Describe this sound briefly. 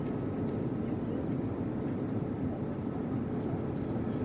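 Steady cabin noise of a Boeing 787-8 airliner in cruise: an even rumble of engines and rushing air.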